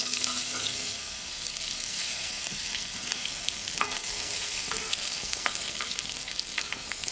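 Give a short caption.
Diced raw potatoes hitting hot oil in a wide iron pan over a wood fire.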